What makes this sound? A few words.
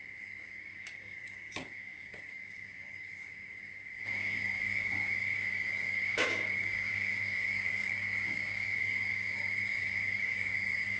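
drone, eating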